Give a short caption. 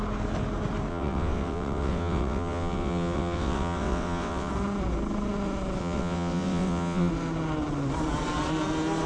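125cc two-stroke shifter kart engine at racing speed, close-up from onboard the kart, its pitch rising and falling again and again as it accelerates and brakes through the corners, over a low wind and track rumble.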